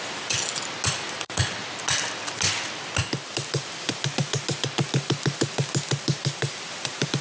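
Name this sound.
hatchet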